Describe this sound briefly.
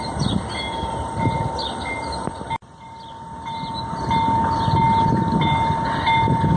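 Diesel locomotive and its train rumbling steadily as they move away along the line, with a steady high-pitched whine over the rumble.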